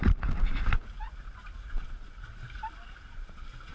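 A loud rumbling burst lasting about a second at the start, with a smaller one near two seconds, over the steady low noise of water and wind on a pedal catamaran moving across choppy sea; a few faint short squeaks.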